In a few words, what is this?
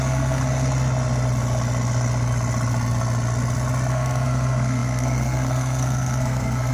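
engine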